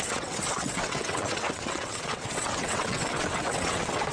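A team of horses trotting, hooves clip-clopping on a dirt street, pulling a wooden stagecoach whose wheels rattle as it rolls.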